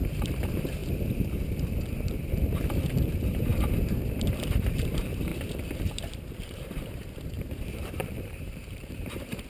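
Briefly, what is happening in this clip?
Rumbling wind buffeting on a helmet-mounted GoPro HD Hero's microphone, mixed with the rattle and knocks of a mountain bike riding fast down a rough dirt forest trail.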